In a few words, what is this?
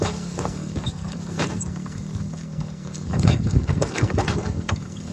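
footsteps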